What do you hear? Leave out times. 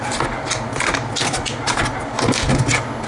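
Plastic food containers being set down one after another into a clear acrylic organizer bin: a quick run of light plastic clicks and taps.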